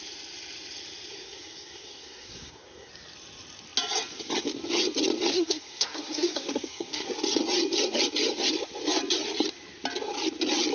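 Masala sizzling steadily in an aluminium pot as yogurt goes in. About three and a half seconds in, a steel slotted spatula starts stirring briskly, scraping against the pot in quick strokes.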